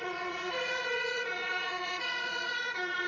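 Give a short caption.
Dutch fire engine's two-tone siren, a high and a low note alternating steadily.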